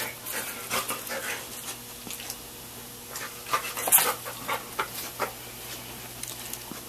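A dog panting softly, with faint scattered clicks and rustles as it moves about its bedding in a wire crate.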